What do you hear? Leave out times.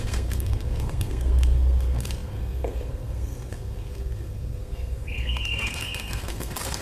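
Clear plastic zip-lock bag crinkling as it is opened and handled, the cable and connector pins inside shifting.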